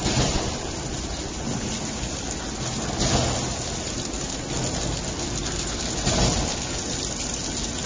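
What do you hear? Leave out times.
Horizontal flow wrapping machine running.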